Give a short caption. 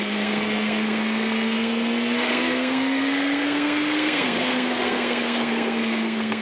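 Motorcycle engine running on the highway.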